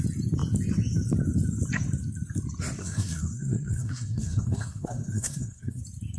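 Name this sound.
watering can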